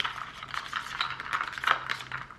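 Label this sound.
ice cubes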